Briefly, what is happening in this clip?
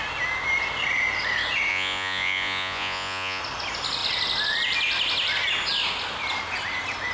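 Small forest birds singing and calling: many short chirps and trilled phrases from several birds, overlapping.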